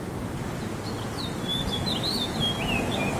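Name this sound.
house finch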